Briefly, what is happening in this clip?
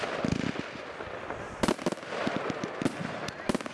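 Fireworks display.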